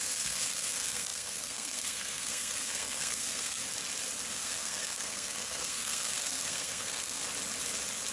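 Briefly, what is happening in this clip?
Leafy greens sizzling steadily as they are stir-fried in a hot nonstick pan with a wooden spatula.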